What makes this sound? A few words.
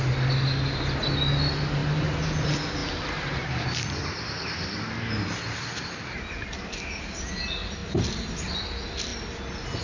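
birds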